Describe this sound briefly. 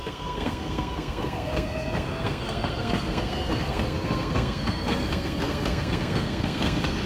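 Kawasaki R188 subway train accelerating away from an elevated platform.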